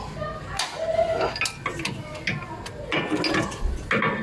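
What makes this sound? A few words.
socket wrench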